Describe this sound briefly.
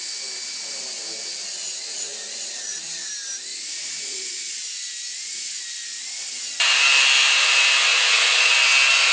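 Small grinder with a cut-off disc cutting a small piece of mild steel held in a vise: a steady, high-pitched grinding hiss over the motor's whine, which dips briefly in pitch as the disc bites.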